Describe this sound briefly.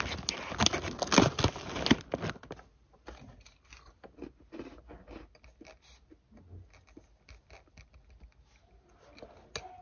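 Crinkling and tearing of wrapping being handled.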